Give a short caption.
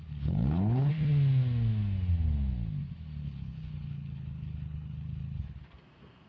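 Scion xB's 1.5-litre four-cylinder breathing through a DC Sports exhaust, AEM cold air intake and OBX header.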